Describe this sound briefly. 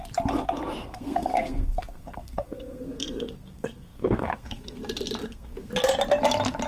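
Close-miked eating of sundae, Korean blood sausage: wet chewing, smacking and swallowing in a busy run of quick clicks, with clinks of dishes.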